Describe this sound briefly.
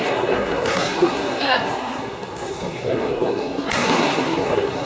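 People talking in a gym hall, with scattered light clicks of a table tennis ball.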